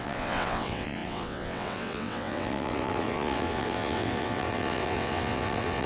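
Handheld propane cylinder torch burning with a steady hiss as its flame is played on charcoal briquettes and fire-starter bundles to light them. The hiss grows a little louder over the first couple of seconds, then holds.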